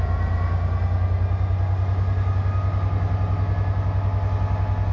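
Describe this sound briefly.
Class 67 diesel locomotive's EMD two-stroke V12 engine working as the train pulls away: a loud, steady deep drone with a high whine above it that drifts slowly in pitch. Four short sharp clicks stand out.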